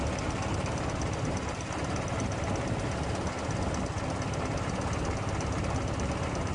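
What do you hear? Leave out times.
Caterpillar diesel engine in a 1987 Ford 8000 truck idling with a steady diesel clatter.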